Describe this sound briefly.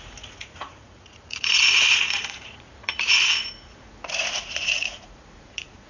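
Manual hand-cranked coffee grinder grinding whole coffee beans.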